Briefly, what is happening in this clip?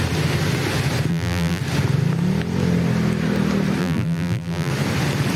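Floodwater rushing and wind on the microphone, with an engine's low hum running underneath that rises and falls in pitch.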